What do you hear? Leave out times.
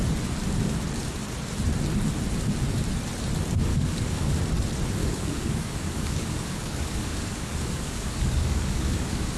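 Thunderstorm: steady rain with thunder rumbling low and continuously, swelling into louder peals several times.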